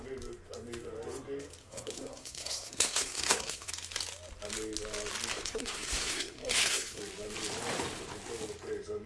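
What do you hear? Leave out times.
A stack of Bowman Chrome trading cards being riffled, flicked and squared up by hand.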